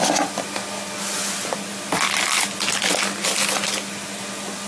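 Clear plastic bags wrapping boxed accessories crinkling as they are handled: a few sharp clicks at the start, then two bursts of crinkling about two and three and a half seconds in.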